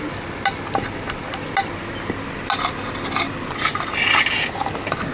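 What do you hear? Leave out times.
Metal knife clicking and scraping against a plate while minced-chicken cutlets are shaped. There are a few sharp clicks.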